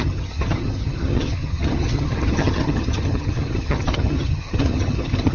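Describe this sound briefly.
Mountain bike descending a rough, rocky trail at speed: a continuous low rumble of tyres over rock and roots, with dense, irregular rattling and knocking from the bike's chain, frame and suspension.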